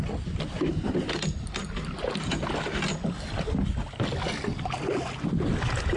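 Irregular knocks and clatter of gear, including a landing net, being handled against a fiberglass boat hull, over wind rumbling on the microphone.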